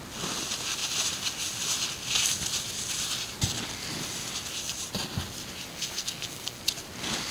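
Dry, unsoaked floral foam crumbs rubbed and crushed between gloved hands: a faint, continuous fine crackling and rustling that swells and fades, with two soft low thumps about three and a half and five and a half seconds in.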